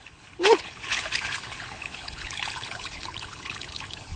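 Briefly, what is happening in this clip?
Water trickling and splashing in a muddy rice-field channel as a bamboo fish trap is handled and lifted out, with rice leaves rustling.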